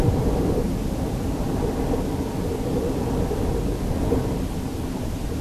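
Wind blowing as a steady low rumble, swelling a little now and then.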